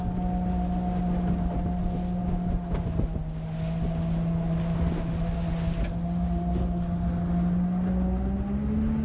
Boat on River
Recorded using GoPro of a trip heading upstream in a motorboat on a remote Canadian river
engine-noise, motorboat, boat-in-river, noise, field-recording, motor-boat, engine, river, sounds